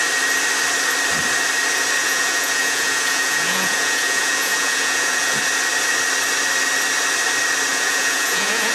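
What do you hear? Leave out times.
A motor-driven blower running steadily, a constant whooshing noise with an even high whine through it.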